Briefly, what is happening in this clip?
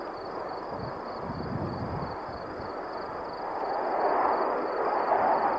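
Distant jet engine roar of Navy F/A-18 Hornets flying in formation.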